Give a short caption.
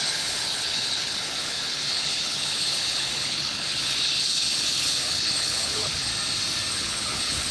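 Boeing C-17 Globemaster III's four Pratt & Whitney F117 turbofans while taxiing.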